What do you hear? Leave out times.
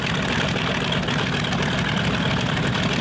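North American B-25J Mitchell bomber's Wright R-2600 Cyclone radial engines idling steadily on the ground after start-up, running evenly with no change in speed.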